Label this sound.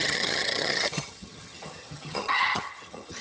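dog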